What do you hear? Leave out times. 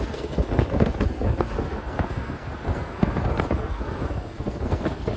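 Running noise of the 22929 Dahanu Road–Vadodara Superfast Express heard at an open coach window: wind buffeting the microphone over the rumble and irregular clatter of the wheels on the track.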